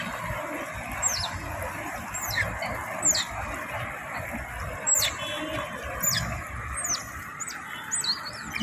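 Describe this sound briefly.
Canal water rushing and churning past a concrete edge.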